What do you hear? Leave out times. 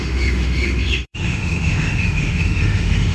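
Small birds chirping and twittering again and again over a steady low outdoor rumble.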